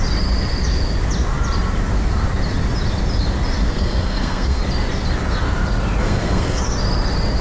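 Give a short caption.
Woodland birdsong.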